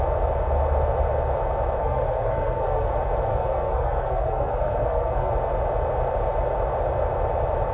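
Steady in-flight noise from the electric-powered Hobbyzone Super Cub RC plane as heard over its FPV feed: a continuous rushing drone with a constant high tone, unchanging throughout.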